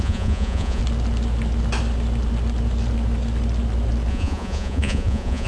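Diced chicken sizzling in a wok, with stir-fry sauce just poured over it, over a steady low hum. There are a couple of sharp clicks, about one and a half seconds in and again about four and a half seconds in.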